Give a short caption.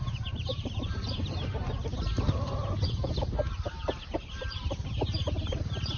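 Many ducklings peeping continuously in a dense, high chatter, over a low steady hum.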